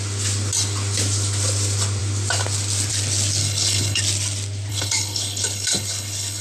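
Wooden rolling pin rolling out a small wheat-dough puri inside a polythene sheet on a steel plate: plastic rustling and a few sharp clicks of pin and plate, over a steady low hum.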